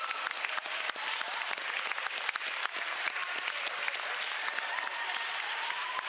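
A crowd applauding, with many hands clapping densely and a few voices calling out over it.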